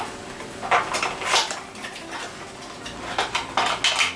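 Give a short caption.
A small cardboard box being opened and handled by hand: flaps and packaging rustling, with a run of sharp clicks and taps.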